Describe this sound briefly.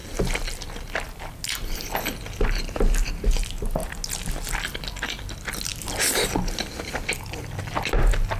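Close-up chewing of a mouthful of chicken biryani: irregular moist mouth clicks, with a few louder ones scattered through.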